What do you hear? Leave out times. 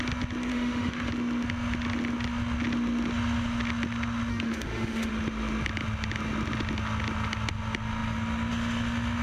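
Motorcycle engine running at a steady cruise, its hum drifting gently up and down in pitch, under a constant rush of wind noise.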